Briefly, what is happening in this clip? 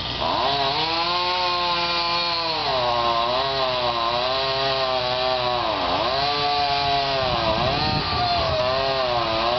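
Chainsaw cutting wood, its engine pitch repeatedly sagging and recovering as the chain bites.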